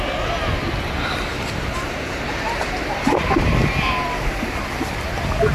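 Wind rumbling on a phone's microphone, with faint distant voices drifting over it and a brief louder sound about three seconds in.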